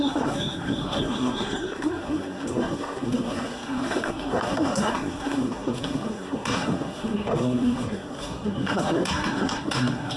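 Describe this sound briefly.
Australian Shepherd puppies playing with toys: paws scuffling and scattered sharp clicks and knocks against the floor and pet bed, with low, wavering voice-like sounds underneath.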